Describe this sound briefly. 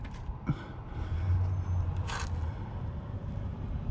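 3/8-inch drive ratchet being worked on a transmission drain plug to break it loose, making a run of sharp clicks and metal taps.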